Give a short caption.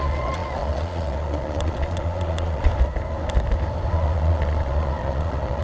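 Road bicycle riding at speed: a steady low rumble of wind and road noise, with scattered clicks and a few brief high tones.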